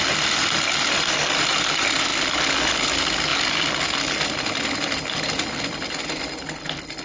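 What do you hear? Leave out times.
Wooden gear train with a small plywood fan governor, driven by an unwinding clock mainspring: a fast, dense whirring clatter of gear teeth and spinning fan. It fades steadily as the spring runs down, with the fan's air resistance slowing the unwind.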